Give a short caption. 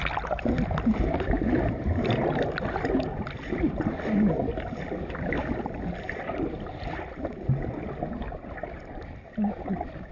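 Muffled water sloshing and gurgling around a camera submerged in muddy pond water, with scattered short bubbling notes.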